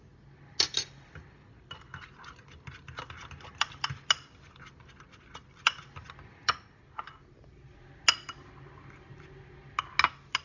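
Metal fork stirring thick banana and peanut-butter batter in a glass bowl. Irregular sharp clinks of the fork against the glass stand out over soft scraping and squelching.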